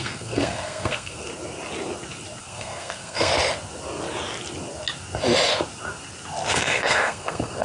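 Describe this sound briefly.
Close-up eating sounds: a person chewing a mouthful of rice with small wet clicks from the mouth, and several loud, breathy puffs of air through the nose and mouth.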